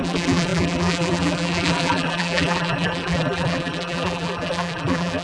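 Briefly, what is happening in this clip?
A train running on the rails with a steady rumble, and wind buffeting the microphone.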